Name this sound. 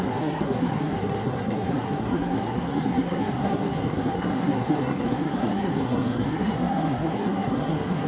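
diesel locomotive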